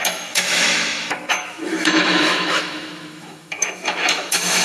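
Hand work on a steel rotary tiller: several sharp metal clicks and knocks, with rubbing and scraping between them.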